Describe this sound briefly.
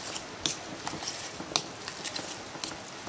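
A metal utensil clinking against a stainless steel saucepan as instant noodles are tossed in their sauce.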